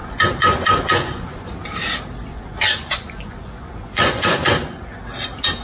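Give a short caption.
Metal spoon knocking and scraping against the side of a stainless steel pot while stirring a thick stew.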